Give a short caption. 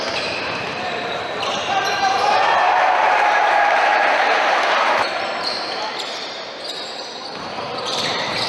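Basketball being dribbled on a gym floor amid players' and spectators' voices.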